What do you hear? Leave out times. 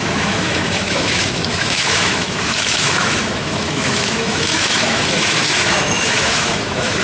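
Pavement fountain jets spurting up from the paving and splashing back onto the wet stones.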